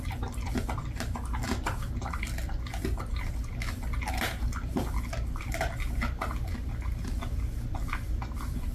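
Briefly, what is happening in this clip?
Jindo dog chewing a hard dried treat: a long run of irregular crunches and clicks from his teeth.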